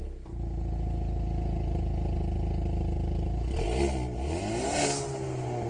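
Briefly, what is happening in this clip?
Exhaust of a 2021 Hyundai Veloster N's turbocharged 2.0-litre four-cylinder with an aftermarket SXTH Element downpipe, heard at the tailpipe. It runs steadily and is revved in two sets of rising and falling blips.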